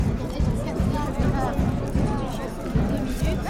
Ottignies-Louvain-la-Neuve, Belgique - Place des Sciences
Students enjoy the sun, on a nice square.